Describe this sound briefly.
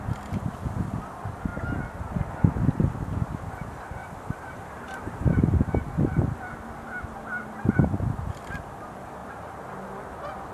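Distant birds honking: a loose series of short calls repeats through most of the stretch. Irregular low rumbles swell and fade between them.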